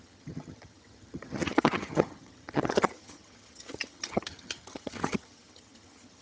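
Irregular clicks, knocks and rustles, several close together, stopping about five seconds in: handling and contact noise from a hand-held camera and hand moving right up against a cat in a small cage.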